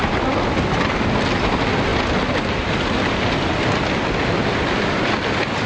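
Tsunami floodwater rushing and churning through a street, a steady, unbroken rushing noise.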